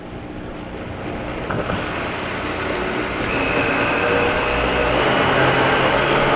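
Countertop blender running, its speed turned up from low toward high as it purées cooked vegetables and water into a smooth soup. The motor grows steadily louder, and a high whine joins about halfway through.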